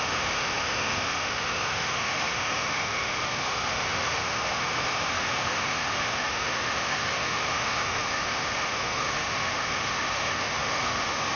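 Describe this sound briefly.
Jeep Liberty's 3.7-litre V6 idling at operating temperature, heard close up under the open hood: a steady, even running noise that does not change in speed.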